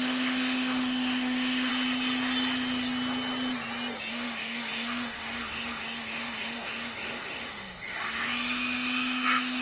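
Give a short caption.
Handheld electric air blower running, blowing dust out of an electrical panel: a steady rush of air under a motor whine.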